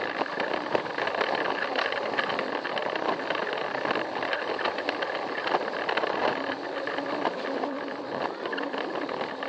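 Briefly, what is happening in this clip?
Plarail battery-powered toy train running on plastic track, heard from on board: its small motor and gearbox whirring steadily with a constant fine clatter of wheels over the track.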